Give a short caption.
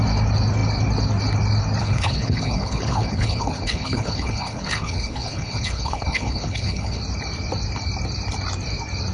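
Crickets chirping in a steady, evenly pulsing night chorus.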